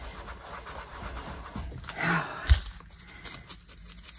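A sponge loaded with tea-dye ink is rubbed and dabbed along the edges of a sheet of paper, with soft scuffing and paper handling. About two seconds in there is a short breathy voice sound, then a dull thump, the loudest moment.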